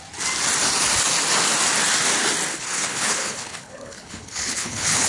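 Crumpled tissue paper crinkling and rustling as kittens burrow and scrabble through it, easing off briefly about four seconds in.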